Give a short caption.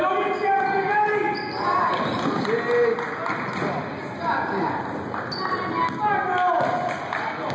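A basketball bouncing on a hardwood gym floor during play, with voices shouting and calling out across the echoing gymnasium, and a few sharp knocks.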